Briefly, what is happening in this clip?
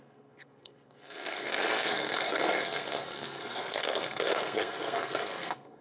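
MIG welder welding hinge pins onto square steel tubing.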